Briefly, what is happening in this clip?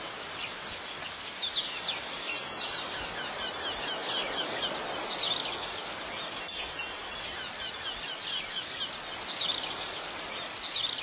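Wind chimes tinkling continuously.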